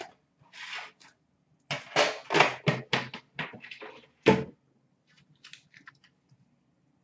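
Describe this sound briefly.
Hands unboxing trading-card tins: irregular rustling and scraping of cardboard packaging, with clicks and knocks as the metal tins are handled and set down on a glass counter.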